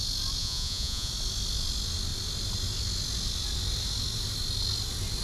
陽明運動公園, Taoyuan Dist. - Walking in the park
Walking in the park, Cicadas, sound of birds, Footsteps, Traffic sound
Taoyuan City, Taiwan, 15 July, 18:50